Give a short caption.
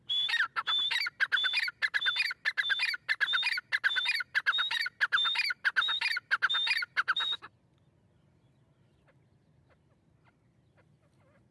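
Grey francolin calling.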